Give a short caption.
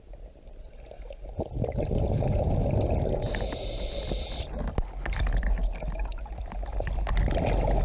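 Scuba diver breathing underwater through an open-circuit regulator.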